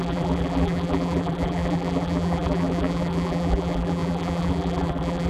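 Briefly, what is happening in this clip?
Steady rush of wind and road noise on the microphone of a camera riding on a moving vehicle at highway speed, with a steady low engine hum underneath.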